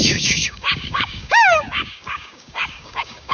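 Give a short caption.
A small herding dog barking.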